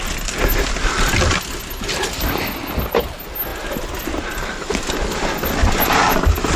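Mountain bike rattling and clicking over rough trail ground, with scattered knocks and a sharp click about two and a half seconds in.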